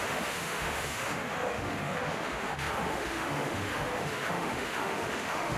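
A truck-mounted BM-21 Grad multiple rocket launcher firing a salvo: rockets leaving the tubes in quick succession, merging into one continuous, loud rushing noise.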